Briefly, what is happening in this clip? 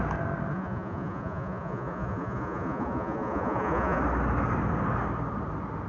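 Riding noise from a motor scooter on the road.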